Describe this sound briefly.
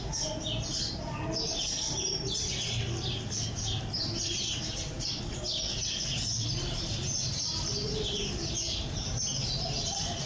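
Many small birds chirping at once in a dense, steady chatter.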